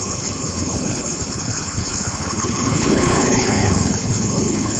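A motor vehicle passing by, its engine sound growing louder to a peak about four seconds in, then fading.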